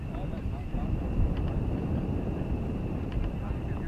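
Outdoor field ambience: a fluctuating low rumble with a thin steady high tone above it, and faint distant voices calling now and then.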